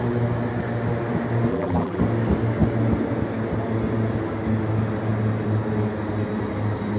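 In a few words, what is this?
electric train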